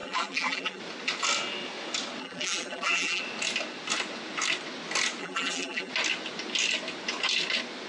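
A hand wrench working a minibike's rear engine-mount bolt tight: a run of irregular metallic clicks and clinks, about two a second, some with a brief ring.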